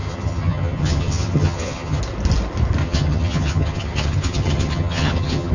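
Rapid, irregular light clicks and rattles of small hard objects being handled on a desk, with a low rumble underneath.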